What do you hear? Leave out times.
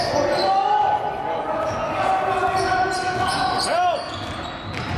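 A basketball game on a hardwood court: the ball bouncing and knocking on the floor again and again, under steady shouting and chatter from players and spectators.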